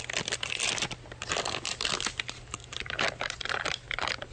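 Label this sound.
plastic pouch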